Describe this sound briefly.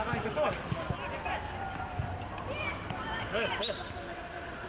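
Football players calling and shouting across the pitch, with sharp thuds of the ball being kicked now and then.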